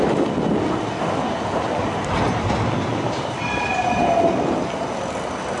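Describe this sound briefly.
Tram running on street rails, heard from inside the car: a steady rumble and rattle.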